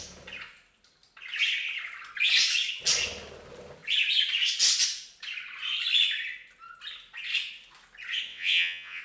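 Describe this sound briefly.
Budgerigars chattering: a near-continuous stream of warbling chirps and squawks in quick bursts, broken by a few short pauses.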